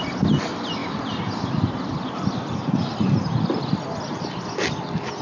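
A small bird chirping over and over, short falling high notes about three a second, with a few soft footsteps.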